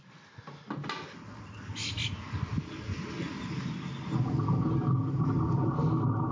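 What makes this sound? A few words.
drain water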